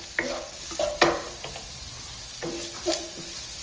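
Wooden spatula stirring and scraping around a frying pan, about six strokes with a light ring of the pan on some of them. Underneath is the steady hiss of onions, mushrooms and spices sizzling in oil.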